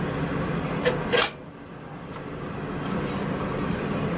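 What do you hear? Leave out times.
Scattered metal clicks and clinks of a drum brake's shoe adjuster being fitted and worked into place against the steel backing plate and brake shoe.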